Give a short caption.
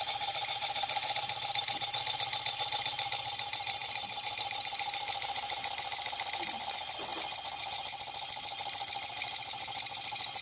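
Homemade DIY electric motor running steadily, its coil-wound rotor spinning fast on its shaft with a continuous buzz made of very rapid ticking over a steady mid-pitched tone.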